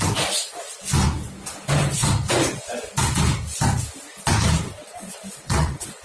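Basketballs bouncing on concrete paving: several balls dribbled at once, giving an irregular run of heavy thuds roughly one a second.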